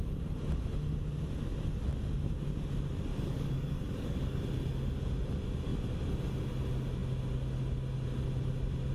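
BMW S1000XR's inline-four engine running at a steady cruise, its note dipping slightly about two and a half seconds in and then holding steady, under a constant rush of wind and road noise.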